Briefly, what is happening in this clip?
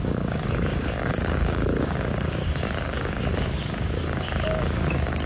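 Cats purring close to the microphone, a steady low rumble.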